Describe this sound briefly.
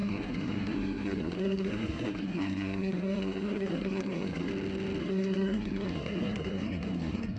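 Jon boat's jet-drive engine running under way at a steady pitch, easing off and picking back up briefly several times as the throttle is eased, with water rushing past the hull.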